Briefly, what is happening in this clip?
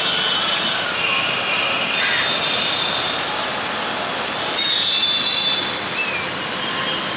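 Small birds calling from the trees: a series of short, high trilled chirps at varying pitches over steady outdoor hiss.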